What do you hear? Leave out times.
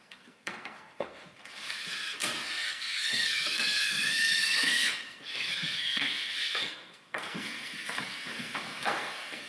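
Lego robot's electric motors and plastic gear trains whining as it drives and works its attachments.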